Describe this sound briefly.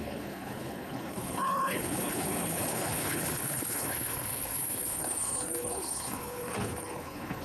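Side-loading garbage truck's diesel engine running as it pulls up.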